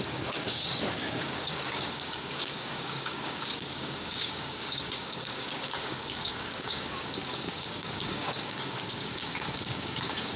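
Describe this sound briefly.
Wood fire crackling with irregular sharp pops, alongside soft crunches of a knife cutting a green pepper held in the hand.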